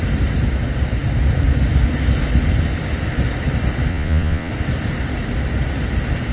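Wind buffeting the microphone outdoors, a steady, uneven low rumble with no clear calls from the ducks.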